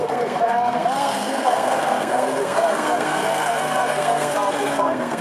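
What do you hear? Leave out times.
Several banger racing cars' engines running and revving together, many overlapping engine notes rising and falling, with a few sharp knocks and crowd voices mixed in.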